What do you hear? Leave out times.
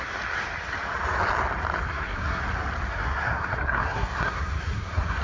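Hockey skate blades scraping and carving on rink ice, with a low wind rumble on the microphone and a few sharp clicks of stick on puck.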